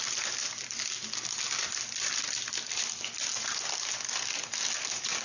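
Packaging of a one-pound Reese's peanut butter cup being picked and torn open by hand: a continuous run of crinkling and crackling.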